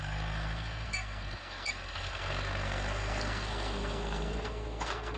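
Farm tractor's diesel engine running as it drives past close by, louder as it draws level, with knocks and rattles from its metal trailer near the end as the trailer goes by.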